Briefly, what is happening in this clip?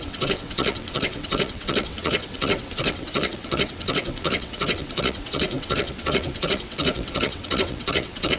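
Small beam-type Stirling hot air engine running steadily.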